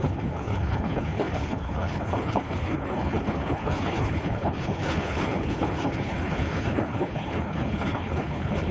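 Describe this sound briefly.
Pakistan Railways passenger coach running steadily at speed, heard from its open doorway: a loud, continuous rumble and rattle of wheels on the track.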